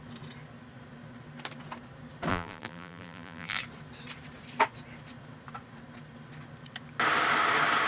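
Clicks and knocks of metal tooling being handled on a lathe: a die holder set into the tailstock and the tailstock slid up to the work. About seven seconds in, the lathe's spindle starts with a sudden loud, steady whir.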